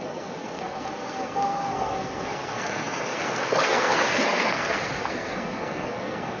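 Small waves washing up on a sandy beach, with the wash swelling about four seconds in.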